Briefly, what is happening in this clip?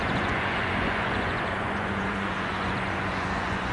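Boeing 787-9's twin turbofan engines at takeoff thrust during the takeoff roll: a steady, even jet noise.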